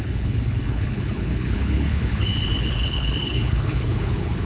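Steady low rumble of a small van's engine and road noise, heard from inside the cabin while it drives. About two and a half seconds in, a thin high tone sounds for about a second.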